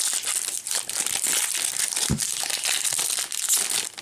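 Foil wrapper of a Pokémon TCG Evolutions booster pack crinkling and crackling as it is handled and torn open.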